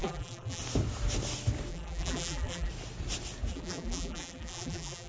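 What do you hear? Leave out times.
Footsteps going down carpeted stairs: soft, irregular thumps, with rubbing noise from the handheld phone.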